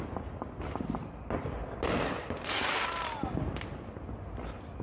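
Fireworks going off: scattered small pops, then one loud bang about two seconds in, followed by a crackling hiss lasting about a second.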